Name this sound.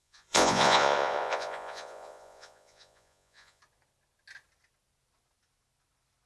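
pistol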